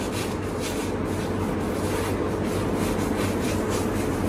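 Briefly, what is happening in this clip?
Wide flat paintbrush scrubbing paint across a large canvas in repeated, irregular scratchy strokes, over a steady low hum.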